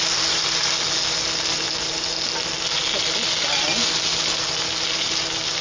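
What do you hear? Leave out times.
Duck breast sizzling in rendered duck fat in a cast-iron skillet: a steady frying hiss, with a steady low hum underneath.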